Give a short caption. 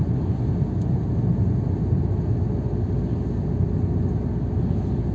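Car driving along at a steady speed, heard from inside the cabin: a steady low drone of engine and tyre noise.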